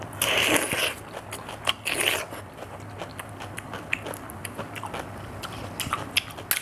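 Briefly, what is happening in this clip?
A person biting and chewing raw cucumber: crisp, wet crunches and crackling mastication.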